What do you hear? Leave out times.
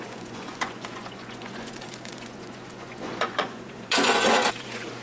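Deep-fryer oil sizzling steadily over a constant low hum.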